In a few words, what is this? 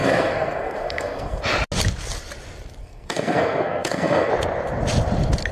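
rifle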